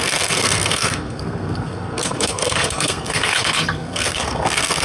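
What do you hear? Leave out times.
B-Daman Strike-Cobra firing marbles in rapid bursts from its magazine, with marbles clattering against a Break Bomb target field: several clusters of quick clicks and clacks, with pauses between bursts.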